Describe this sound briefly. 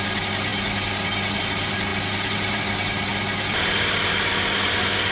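Colchester lathe running at 192 RPM with a steady gear hum, taking a light boring cut in a cast-iron brake disc.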